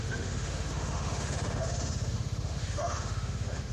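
A small engine running steadily at low revs: a fast, even, low pulsing. A few brief higher-pitched calls sound over it around the middle and about three seconds in.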